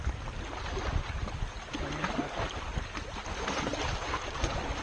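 Wind buffeting the microphone with a heavy low rumble, over choppy water lapping and splashing against a rocky shoreline.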